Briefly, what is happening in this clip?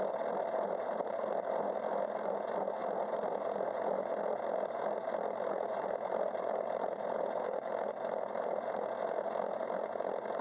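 Craftsman 6-inch metal lathe running steadily while a gear cutter takes a pass through a steel blank, cutting one tooth space of a 64-tooth change gear.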